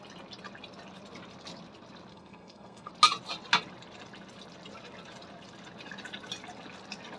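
Thick rendang sauce bubbling gently in a metal wok over low heat, a soft steady patter of small pops. About three seconds in, two sharp clicks of the metal spatula knocking against the pan.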